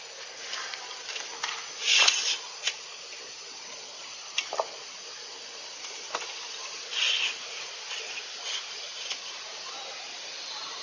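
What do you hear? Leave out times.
Insects droning at one steady high pitch, with a few short crackles.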